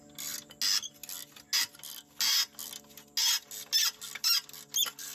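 Hand ratchet clicking in short bursts, about one stroke every half second to second, as it backs a nut off a rusted exhaust-manifold stud.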